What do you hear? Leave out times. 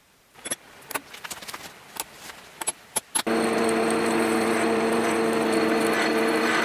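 Milling machine running a twist drill through a metal bracket: a loud, steady machine sound with a few held tones.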